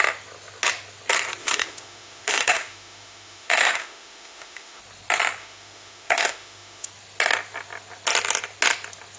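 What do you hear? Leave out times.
Glass marbles dropped one at a time into the cups of a plastic congkak board, each landing with a sharp click and clatter against the board and the marbles already there.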